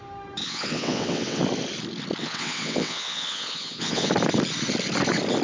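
Small electric motor and gears of a radio-controlled car chassis whining, the pitch rising and falling as it drives, over a rough grinding rolling noise. It starts suddenly about half a second in, after a steady held tone, and jumps louder about four seconds in.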